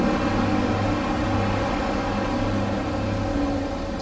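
Steady low hum over a constant noisy background.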